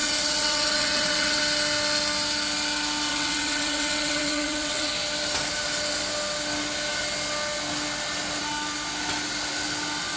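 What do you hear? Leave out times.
Precizia București F.A.S. top-spindle milling machine's high-speed router spindle running.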